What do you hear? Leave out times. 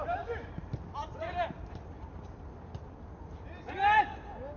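Men's voices calling out in scattered bursts over a steady low rumble, with a few short knocks.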